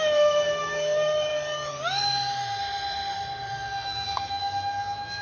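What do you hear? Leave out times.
Electric ducted-fan drive of a radio-controlled Su-35 jet model whining at a steady pitch.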